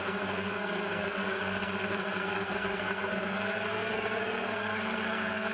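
Multirotor drone's electric motors and propellers running with a steady, loud whine, as heard from the camera on board the drone in flight.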